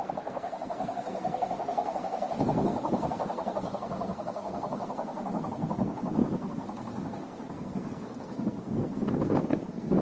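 Gauge 1 garden-railway train running past close by, its wheels rattling steadily on the track, the rumble growing louder about two and a half seconds in as it nears.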